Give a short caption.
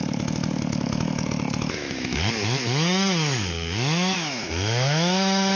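Two-stroke chainsaw idling, revved in short bursts.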